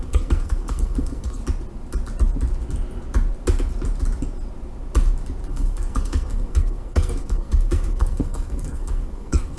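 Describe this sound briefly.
Typing on a computer keyboard: a continuous, irregular run of keystroke clicks.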